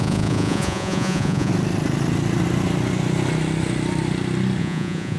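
A motor vehicle engine running with a steady low rumble that slowly fades near the end.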